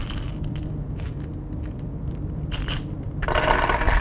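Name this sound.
jelly beans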